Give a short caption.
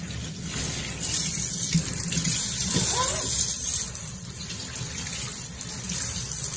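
Two sharp knocks.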